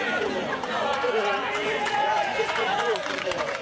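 Several voices of footballers and spectators shouting and calling over one another.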